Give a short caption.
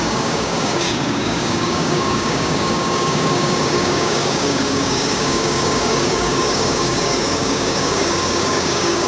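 Steady workshop machinery noise.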